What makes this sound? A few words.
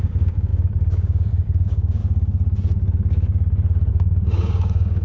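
ATV engine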